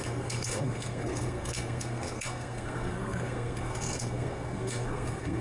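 A handful of sharp, scattered clicks and snaps of poker chips and playing cards being handled on a poker table's felt, over a steady low hum.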